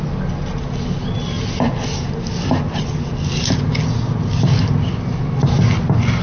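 A sharp knife slicing grilled picanha into strips, the blade knocking the cutting board with each cut: about one knock a second, then three in quick succession near the end.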